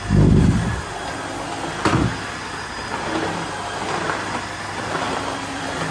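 Cordless wet-and-dry vacuum (a combined vacuum and floor washer) running steadily as its floor head is pushed across the floor. A heavy low thump comes about half a second in, and a sharper knock about two seconds in.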